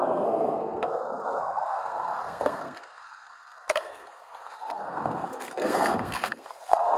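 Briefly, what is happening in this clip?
Skateboard wheels rolling on the concrete of a skatepark, the rumble swelling and fading as the rider rides the transitions. It is broken many times by sharp clacks from pops, landings and trucks striking the coping.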